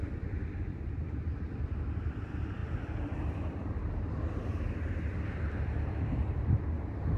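Wind rumbling on the microphone, with a hiss of passing road traffic that swells and fades several times.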